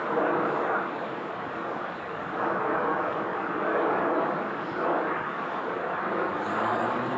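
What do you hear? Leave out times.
Jet engines of a four-engined Airbus A340 passing overhead: a steady rushing roar with a held whine running through it, swelling and fading in slow waves.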